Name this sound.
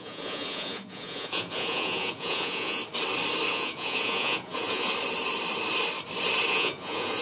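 wood sanding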